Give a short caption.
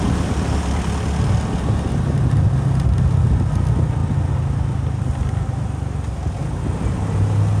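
Steady rumble of riding a motorcycle in traffic: wind buffeting the phone's microphone over the motorbike's running engine and passing cars.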